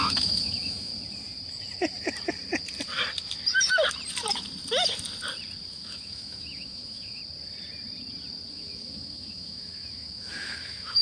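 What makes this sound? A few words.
dog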